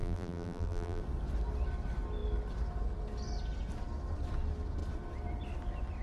sonopoetic path, Maribor, Slovenia - walking poem
steps, blackbird, passer-by, distant cheering, stream, snow, spoken words, bells ...
6 March, 18:01